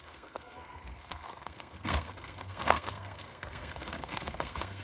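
Plastic shrink wrap on a trading-card box being picked at and peeled: soft crinkling, with two louder crackles about two and three seconds in.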